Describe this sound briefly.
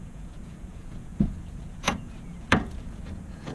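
Metal pliers working a spring hose clamp on a rubber radiator-area hose: irregular sharp metal clicks and knocks, with stretches of low rubbing and scraping as the clamp and hose are worked loose.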